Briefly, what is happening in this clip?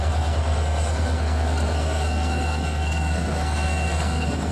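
CN SD40-2W diesel-electric locomotive passing slowly with autorack cars: deep steady engine rumble with a high whine over it. The whine's pitch rises gently.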